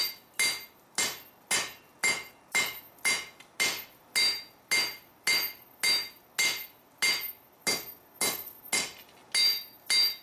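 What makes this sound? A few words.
hammer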